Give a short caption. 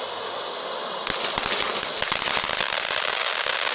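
Cosmos Stjernetårnet ground fountain firework.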